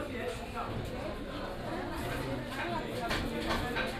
Souk Haddadine, Marrakesch, Marokko - metal workers, ambience
blacksmith at work in the Haddadine (metalworkers) souk. the location is guessed, it's almost impossible (and a nice experience) to find the exact position within this labyrinth of markets and narrow streets.
(Sony PCM D50, OKM2)